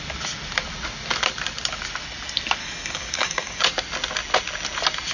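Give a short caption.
Scattered small plastic clicks and taps of a wide-scope viewfinder attachment being fitted onto a Panasonic G3 VHS-C camcorder.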